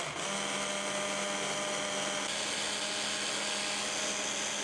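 Electric hand blender running steadily on its chopper-bowl attachment, whizzing up pesto; its motor gives a steady whine with a low hum, briefly dipping about a third of a second in.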